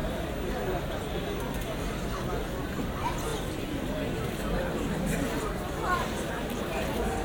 Soundscapes > Indoors
AMB - Frankfurt Airport, Gate B44 - 21Jun2025,2106H
Ambience of Frankfurt airport terminal gate B44, recorded with Shure Motiv 88 microphone connected to iphone.
Airport, AMB, Announcement, Frankfurt, Germany, People, Walla